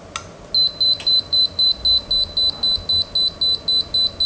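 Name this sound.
alarm keypad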